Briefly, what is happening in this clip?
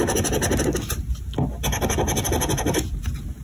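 A large coin scraping the coating off a paper scratch-off lottery ticket in two bouts of rapid strokes, with a sharp click between them.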